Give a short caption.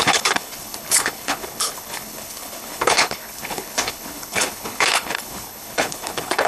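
Blush compacts clicking and clacking against each other and against a clear acrylic drawer as they are set back in one at a time, in a run of sharp, irregular knocks.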